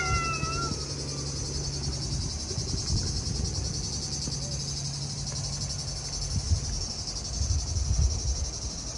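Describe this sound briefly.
Cicadas singing, a steady high-pitched buzz that goes on throughout.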